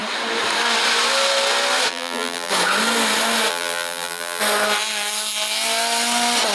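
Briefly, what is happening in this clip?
Hill-climb race car's engine revving hard: its pitch climbs through each gear and falls back at every shift or lift as the car accelerates along a winding mountain road.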